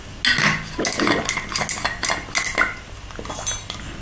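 A metal water bottle being handled and put away after a drink: a string of small metallic clinks and clicks over about three seconds, the first one the loudest.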